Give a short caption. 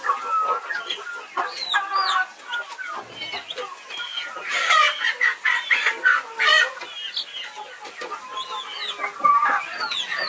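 Chicks peeping in high, quick calls almost without pause.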